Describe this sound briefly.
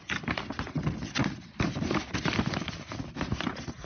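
Large paper pattern sheet being handled and folded.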